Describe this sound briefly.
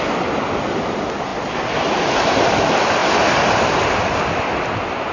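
Small ocean waves breaking and washing up onto a sandy beach.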